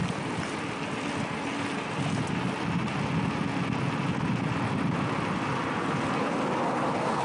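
Wind buffeting the phone's microphone and the rumble of a bicycle ride in motion, with no clear tones. A broader hiss swells from about six and a half seconds in and peaks near the end.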